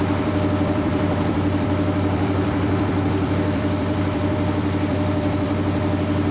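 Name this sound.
hum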